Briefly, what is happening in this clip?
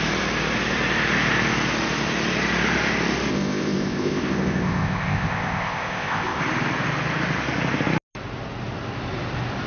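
Road traffic: motorcycles and cars passing.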